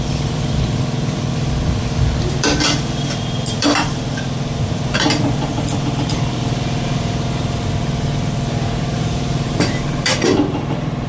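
Metal spatula knocking against a metal kadhai a few times while ivy gourd sabzi is stirred, then a steel plate lid set down over the pan with two clanks about a second before the end, over a steady low hum.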